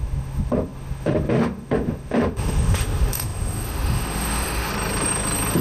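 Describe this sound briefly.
A few sharp knocks and clunks.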